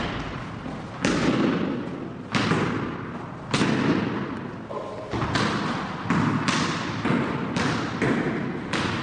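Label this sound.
cricket bat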